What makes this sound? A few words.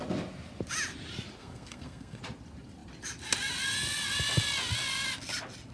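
robot speaker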